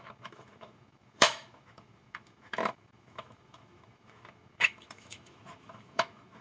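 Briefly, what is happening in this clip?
Irregular clicks, taps and rustles from hands handling a nylon-webbing bottle holder clip with a plastic buckle and snap button while fitting it around the neck of a plastic soda bottle.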